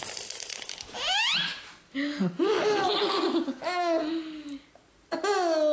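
Baby laughing in bursts, with a high rising squeal about one and a half seconds in and a long falling squeal near the end.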